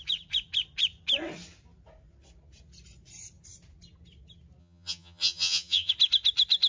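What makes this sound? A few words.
bulbul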